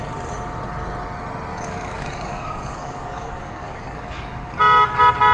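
A vehicle horn sounds four short toots in quick succession about four and a half seconds in, over steady street noise.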